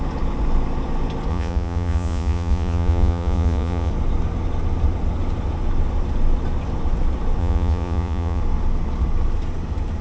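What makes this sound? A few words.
truck engine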